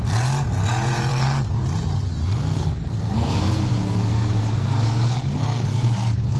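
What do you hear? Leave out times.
Monster truck engines idling steadily.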